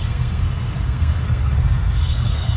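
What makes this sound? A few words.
parakeet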